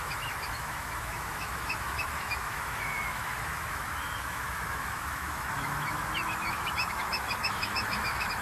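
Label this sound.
shorebird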